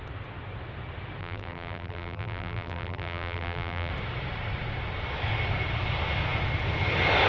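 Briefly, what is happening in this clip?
Jet engines of a Boeing 767 freighter rolling past at high power.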